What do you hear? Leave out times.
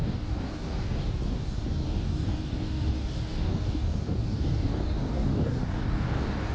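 Wind buffeting the microphone.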